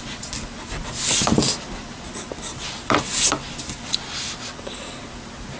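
Pencil scratching on drawing paper in several short, separate strokes, with one sharper, louder stroke a little past halfway.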